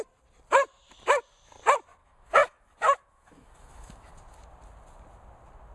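A dog barking six times in a steady series, about one bark every half second or so, then stopping a little over two and a half seconds in.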